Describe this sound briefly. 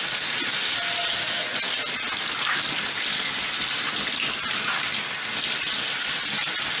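Kitchen tap running into a stainless steel sink, the stream splashing over leeks as they are rinsed by hand.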